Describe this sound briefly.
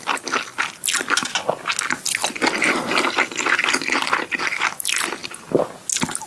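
Close-miked bites and chewing of crunchy food: many crisp crackles with frequent louder crunches.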